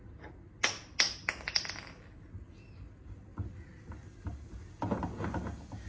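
Red silicone spatula knocking and scraping against a nonstick frying pan while stirring flour into oil to cook a roux: a quick run of sharp knocks about half a second in, then a softer patter of scraping taps in the second half.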